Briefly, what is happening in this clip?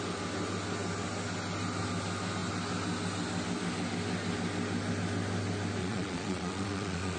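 Aluminium-foil and stretch-film winding machine running: a steady mechanical hum with an even low drone.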